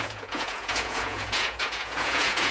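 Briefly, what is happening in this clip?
Paper and a wooden ruler being handled on a table.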